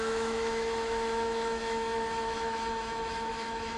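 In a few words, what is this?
RC boat motor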